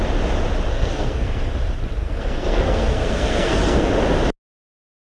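Bow wave of a moving ship, sea water rushing and splashing against the hull, with wind buffeting the microphone. The sound cuts off abruptly about four and a half seconds in, leaving dead silence.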